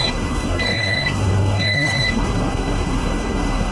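2011 Jeep Grand Cherokee power liftgate closing at the push of a button, its warning chime giving short high beeps about once a second. The last beep ends a little over two seconds in.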